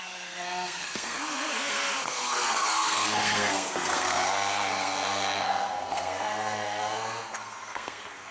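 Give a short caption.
Go-kart engine revving up and down.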